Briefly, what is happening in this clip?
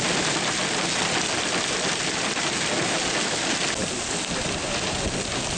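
Hail and heavy rain pelting an asphalt road: a loud, steady hiss of many small, rapid impacts.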